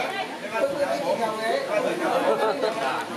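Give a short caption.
Several people talking at once around a group seated together: overlapping, unintelligible chatter of mixed voices.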